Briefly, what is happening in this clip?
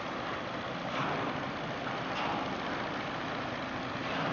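Steady low hum of the lake freighter American Century passing close by.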